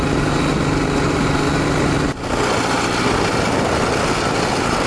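Ural motorcycle's boxer twin engine running under way with a steady note, which breaks off briefly about two seconds in and then runs on less evenly.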